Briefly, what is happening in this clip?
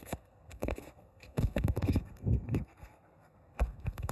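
Cat nibbling and rubbing its face against the phone filming it: irregular scratchy clicks and rustling of teeth and fur right on the microphone.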